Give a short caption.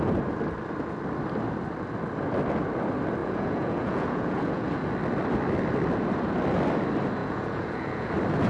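Wind rushing over the microphone on a motorcycle cruising at about 50–60 km/h, with the engine and tyre noise blended into a steady rumble underneath.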